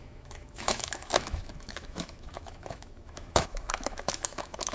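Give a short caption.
Plastic packaging crinkling and tearing as it is handled, in irregular stretches with a few sharp clicks.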